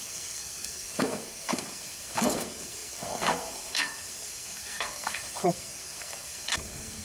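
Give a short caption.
Sharp metal clinks and taps of an adjustable wrench and pliers on the pipe fittings of an air-conditioner compressor.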